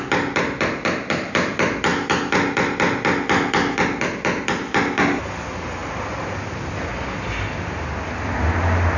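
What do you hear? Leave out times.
Paintless dent repair knockdown: a small hammer striking a punch held against a car's steel roof panel.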